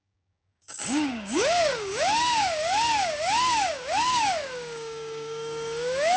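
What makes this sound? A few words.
electric motor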